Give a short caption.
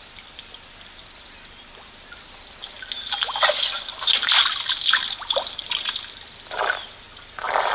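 A lioness chewing and tugging on the camera's cable.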